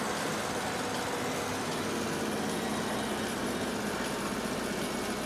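Mercedes-Benz 208 D van under way: a steady diesel engine drone with an even rush of road and wind noise.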